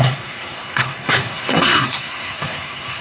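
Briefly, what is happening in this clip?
Metal ladle knocking and scraping against a large metal cooking pot as a rice-and-vegetable mixture is stirred.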